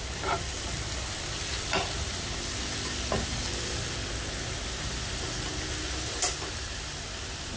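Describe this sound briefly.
Shredded cabbage and carrot sizzling in a non-stick wok, fried in little oil, while a spatula stirs and turns them.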